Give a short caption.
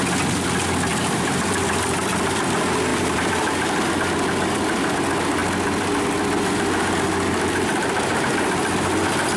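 Kubota DC-70 rice combine harvester running steadily while cutting: a constant diesel engine drone mixed with the clatter of its cutting and threshing machinery.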